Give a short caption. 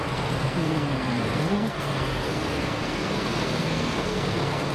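Steady traffic and wind noise while riding an electric scooter along a city road.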